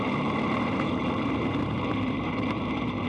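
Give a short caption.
Dune buggy engine running while it drives a bumpy dirt track, heard from on board.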